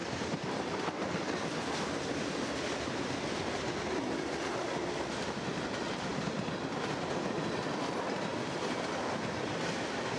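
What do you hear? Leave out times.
Freight cars of a CSX train rolling past close by: a steady rumble of steel wheels on the rails with a running clickety-clack as the trucks pass over the rail joints.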